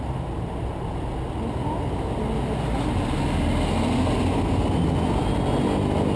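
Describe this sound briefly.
City street traffic: low rumble of car engines and passing vehicles.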